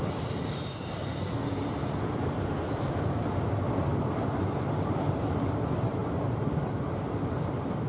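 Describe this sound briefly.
BNSF double-stack intermodal freight train rolling past, a steady rumble of well-car wheels on the rails.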